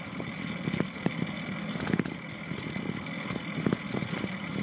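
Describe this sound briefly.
Longboard wheels rolling over pavement, a steady rumble with frequent short knocks.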